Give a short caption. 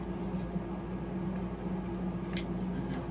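Steady low machine hum in a small room.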